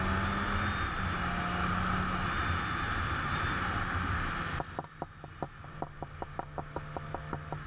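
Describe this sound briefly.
Sport motorcycle engine pulling under wind rush, its note rising and falling with the throttle.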